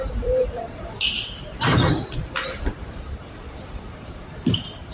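A basketball thudding on an outdoor court during play. There are a few separate hits, the loudest about two seconds in and another sharp one near the end.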